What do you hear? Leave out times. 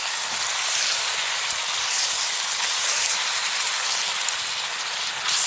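Beef sizzling as it is stir-fried in hot oil in a pressure-cooker pot over a camping gas stove.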